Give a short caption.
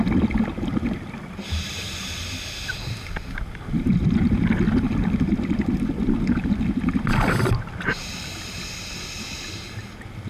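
Scuba diver breathing through a regulator underwater: a hiss on each inhale.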